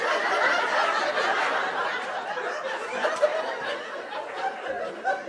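A theatre audience laughing, breaking out suddenly at the start and carrying on.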